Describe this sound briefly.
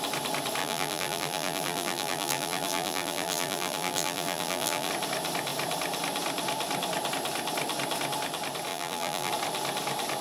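Small model horizontal steam engine running on live steam, with fast, even exhaust beats and steam hissing from leaks, including holes in its gland chamber.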